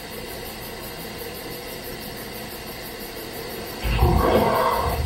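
A single low, roar-like growl lasting a little over a second near the end, after a stretch of faint hiss.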